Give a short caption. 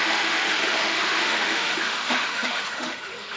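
Stainless steel toilet flushing.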